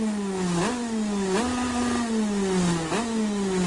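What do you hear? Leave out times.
Racing go-kart's two-stroke engine and exhaust being blipped on the stand.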